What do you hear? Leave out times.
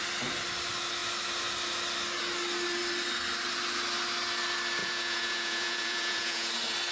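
Cordless drill running steadily under load as it bores a hole through the inflatable boat's transom for the wheel mount.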